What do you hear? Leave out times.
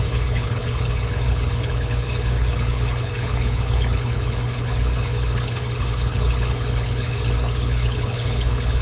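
Aquarium sponge filter bubbling steadily as air rises through its lift tube, a continuous watery gurgle over a steady low hum.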